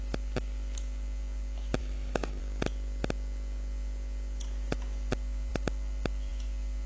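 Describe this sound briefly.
Computer mouse button clicking irregularly, about twenty clicks, several in quick press-and-release pairs, over a steady low hum.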